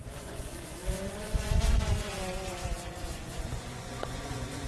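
Quadcopter drone (DJI Mavic 3 Classic) flying, its propellers giving a steady buzzing whine whose pitch rises and falls as it manoeuvres. Gusts of wind rumble on the microphone underneath.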